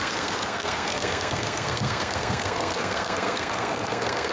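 Model railway coaches rolling past on the layout track: a steady rolling rush thick with fast, fine clicking from the small metal wheels running over the rails.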